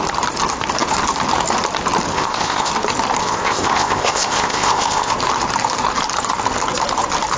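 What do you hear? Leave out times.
Many horses walking past, their hooves clip-clopping in a continuous, overlapping clatter.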